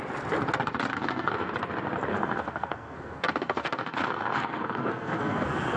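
A large fireworks display going off in rapid succession: a dense, fast crackling rattle of many small bursts, which jumps suddenly louder about three seconds in.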